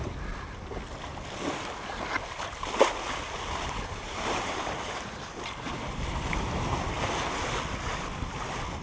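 Sea water rushing and washing along the bow of a Hallberg-Rassy 54 sailing yacht under way, with wind buffeting the microphone as a steady low rumble. A single short knock about two and a half seconds in.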